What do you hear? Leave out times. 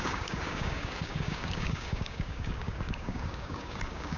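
Sea waves washing against shore rocks, with wind buffeting the microphone.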